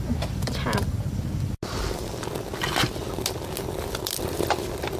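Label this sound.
wood fire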